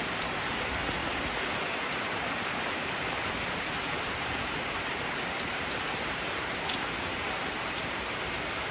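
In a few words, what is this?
rain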